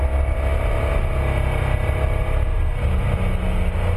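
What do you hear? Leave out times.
BMW R1200RT motorcycle's boxer-twin engine running on the move, its pitch rising and falling, under a heavy low wind rumble on the fairing-mounted camera.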